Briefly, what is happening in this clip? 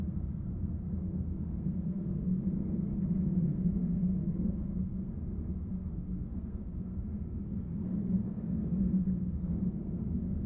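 Steady low rumble of an InterCity passenger coach running at speed, heard from inside the carriage: wheels rolling on the rails, swelling slightly a few times.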